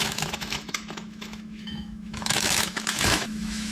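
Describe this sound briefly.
A kitchen knife taps and clicks on a wooden cutting board as a tomato is sliced, in separate strokes.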